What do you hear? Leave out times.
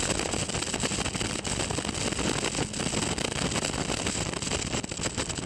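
Onboard sound of a Caterham Seven race car's four-cylinder engine pulling hard, with strong wind buffeting on the open car.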